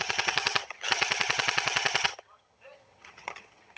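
Airsoft rifle firing two fully automatic bursts, a short one and then a longer one after a brief pause, at about fifteen shots a second.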